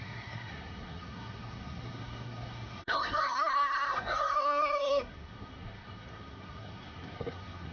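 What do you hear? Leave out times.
A rooster crowing loudly close by.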